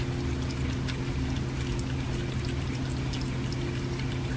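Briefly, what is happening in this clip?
Cat eating raw rabbit meat: irregular wet chewing and licking clicks and smacks, over a steady low hum.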